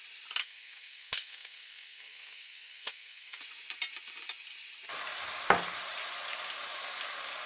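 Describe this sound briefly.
Chopped onions and tomato sizzling in olive oil in a stainless steel pan, stirred with a wooden spoon that scrapes and taps against the pan.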